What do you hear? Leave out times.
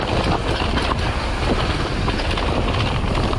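Wind rushing over the microphone of a camera on a mountain bike descending fast, mixed with the rumble and rattle of the ride over the trail.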